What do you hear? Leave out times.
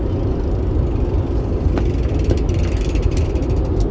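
Bicycle freewheel ticking as a bike coasts past.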